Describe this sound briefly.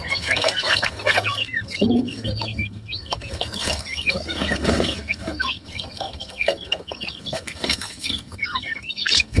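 A flock of young grey francolin (teetar partridge) chicks chirping and peeping nonstop in high, short calls, with bursts of rustling and scratching as they forage in dry soil.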